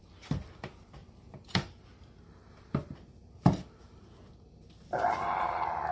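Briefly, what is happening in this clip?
Knife and shark being handled on a plastic cutting board.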